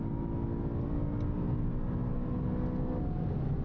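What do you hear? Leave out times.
Car engine accelerating hard, heard from inside the cabin, its note climbing steadily.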